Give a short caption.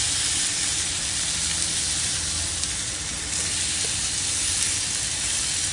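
Steady sizzling from a beer can chicken cooking on a hot gas grill while it is brushed with white barbecue sauce. The sizzle holds an even hiss throughout.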